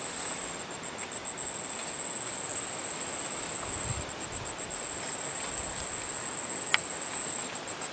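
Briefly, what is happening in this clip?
Insects trilling at a high pitch in a continuous chorus, one call switching between a rapid pulsing and an unbroken buzz.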